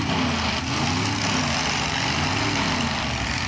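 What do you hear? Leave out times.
Monster truck V8 engines with open headers idling.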